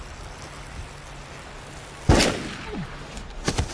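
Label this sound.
gunshot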